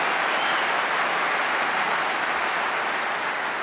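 A large crowd applauding, a steady even clatter of clapping that eases off slightly near the end.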